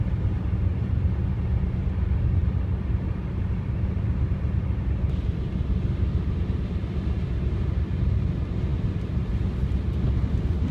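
Steady road and engine rumble of a car driving at highway speed, heard from inside the cabin.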